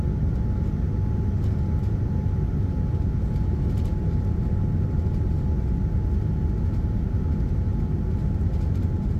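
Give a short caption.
Cabin noise inside a Boeing 787-10 on approach with flaps extended: a loud, steady low rumble of airflow and engines, with a thin steady tone over it.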